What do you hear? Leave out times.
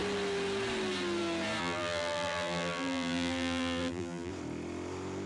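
Rusi Gamma R200 motorcycle engine running under way. Its pitch climbs as it accelerates and drops in steps at the gear changes.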